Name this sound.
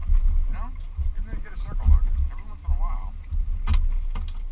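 wind and waves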